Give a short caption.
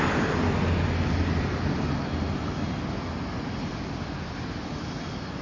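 Distant vehicle noise.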